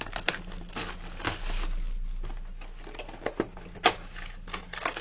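Cardboard packaging of a trading card box crinkling and tearing as it is opened by hand. The rustling is scattered with short clicks, and one sharper click comes about three and a half seconds in.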